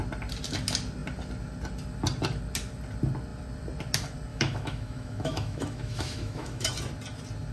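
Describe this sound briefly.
Wire whisk clinking and scraping against the sides and bottom of a stainless steel saucepan while stirring thick chocolate sauce, in irregular metallic taps.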